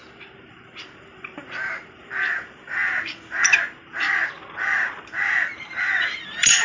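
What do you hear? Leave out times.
Caged francolins (teetar) calling.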